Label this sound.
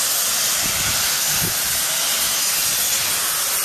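steam locomotive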